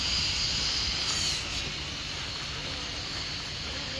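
Steady outdoor background noise: a low rumble with a high hiss over it that eases off a little under halfway through.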